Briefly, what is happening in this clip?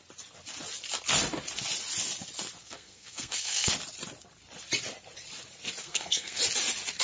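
A game box's packaging being opened by hand: irregular crinkling, tearing and rustling of plastic wrap and cardboard in quick uneven bursts.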